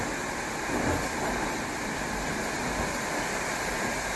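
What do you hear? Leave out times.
Moscow Metro 81-765 'Moskva' train running between stations, a steady rumble of wheels and running gear heard from inside the car.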